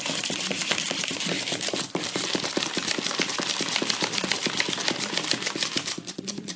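A Lhasa Apso puppy's claws tapping rapidly on cardboard as it prances and scrabbles: a dense run of quick clicks that eases off near the end.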